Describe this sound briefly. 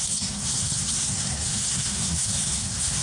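Dry leaves and straw crackling and rustling in many quick small ticks as a newborn macaque squirms on them, over a low steady rumble.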